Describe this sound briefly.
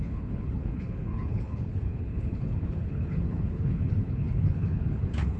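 Steady low rumble of the cabin ambience inside a parked Airbus A350-1000.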